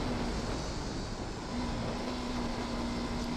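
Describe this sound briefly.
Motorcycle riding at steady speed.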